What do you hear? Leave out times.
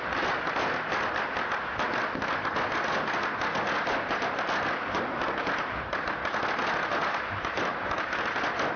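A long pagara, a Surinamese string of firecrackers, going off in an unbroken, rapid crackle of bangs.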